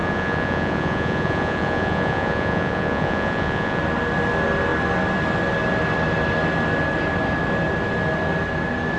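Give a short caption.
Pratt & Whitney Canada PT6 turboprop of a Cessna 208B Grand Caravan EX taxiing.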